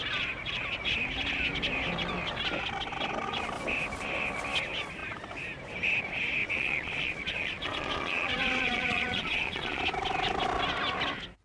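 Cormorant breeding colony calling: a dense, continuous chatter of rapid high chirps, with a few lower wavering calls among them. The calls stop abruptly just before the end.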